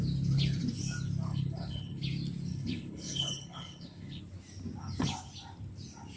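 Birds chirping in the background, with short high chirps about three seconds in. A low hum fades out over the first couple of seconds, and there is a single sharp click about five seconds in.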